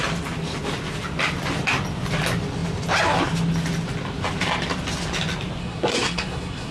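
Makeup products being handled: scattered clicks and knocks as containers are picked up, opened and set down, the loudest about six seconds in, over a steady low hum.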